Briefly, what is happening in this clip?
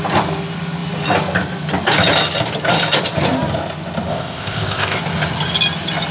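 Diesel engines of tracked hydraulic excavators running steadily, with repeated loud clattering and crunching as the bucket digs into and drops broken brick and concrete rubble.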